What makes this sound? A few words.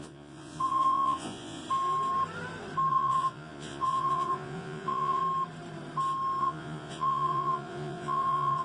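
reverse alarm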